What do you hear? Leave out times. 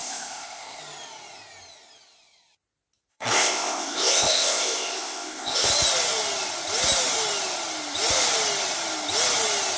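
Electric balloon inflator pump running as it blows up latex balloons, in three runs that break off abruptly between balloons.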